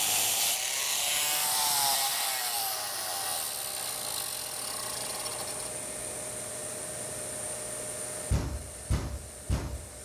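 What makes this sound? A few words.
angle grinder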